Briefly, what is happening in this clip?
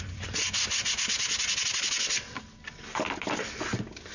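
Sanding block rubbed quickly back and forth over a foam blade, fast even strokes in two long runs with a short break between.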